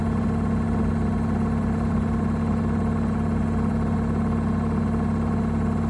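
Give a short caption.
Gorenje UseLogic front-loading washing machine running a spin-only program: a steady motor hum with a fast pulsing throb as the drum turns.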